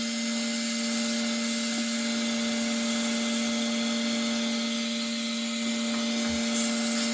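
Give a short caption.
A steady electrical hum with a faint rubbing sound and a few light clicks, as a small brush scrubs packed lint and dust from around a sewing machine's bobbin hook and feed dogs.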